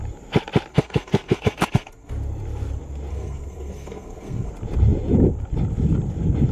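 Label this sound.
airsoft gun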